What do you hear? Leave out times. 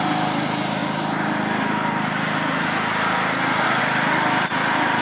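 John Deere riding lawn mower's engine running steadily while it tows people on a rope.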